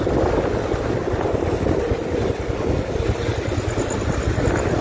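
Motorcycle riding along a street: steady wind noise on the microphone with the engine running underneath.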